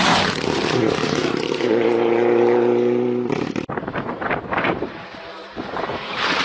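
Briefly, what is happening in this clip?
Rally car at full speed on a tarmac stage: a loud rush of engine and tyre noise.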